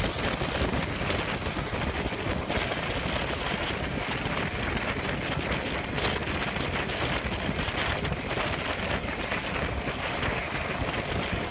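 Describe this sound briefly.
Wind buffeting the microphone over the running noise of a moving Qingqi motorcycle rickshaw: a loud, steady rumble with no clear engine note.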